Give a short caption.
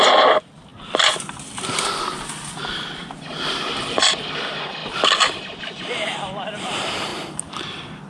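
Sporadic sharp laser tag blaster shots and brief indistinct voices over a steady low outdoor background.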